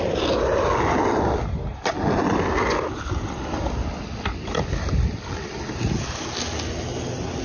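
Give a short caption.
Skateboard wheels rolling over rough concrete.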